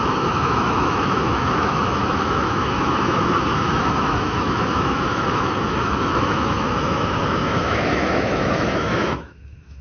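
GrillGun high-power propane torch firing at full flame: a steady, loud rushing hiss that cuts off abruptly about nine and a half seconds in as the torch drops back to a small flame.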